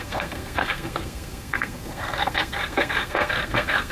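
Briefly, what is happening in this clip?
Paper being handled and sorted through by hand, rustling and crinkling in irregular crackles.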